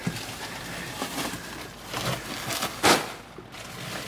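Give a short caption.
Plastic sacks of garden soil rustling and shifting as they are lifted out of a car's cargo hatch.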